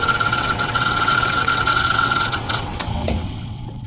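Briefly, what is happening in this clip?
Vintage Singer sewing machine winding a bobbin.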